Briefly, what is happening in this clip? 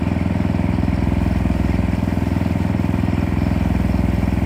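Small gasoline engine running steadily, with a constant low hum and no change in speed.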